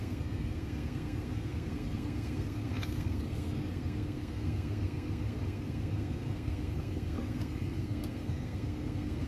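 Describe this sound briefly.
Steady low rumble and hiss of a powered-up airliner cockpit.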